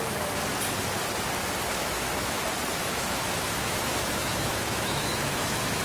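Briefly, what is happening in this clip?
Heavy rain pouring steadily on the street and awnings.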